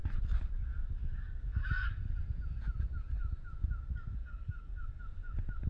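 Scarlet macaw giving a single short, harsh squawk about one and a half seconds in. Behind it, a steady run of short, evenly spaced piping notes, about three or four a second, starts soon after and keeps going, over a low rumble.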